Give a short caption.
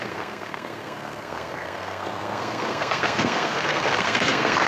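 A felled tree going over.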